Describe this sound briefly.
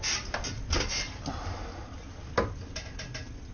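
Scattered clicks and knocks of handling as the white water supply hose is moved to clear a kink, over a faint trickle of the faucet running into a stainless steel sink.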